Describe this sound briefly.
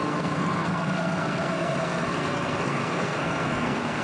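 An engine running steadily at a constant speed, with a held hum and drone.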